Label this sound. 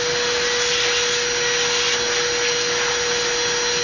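shop vacuum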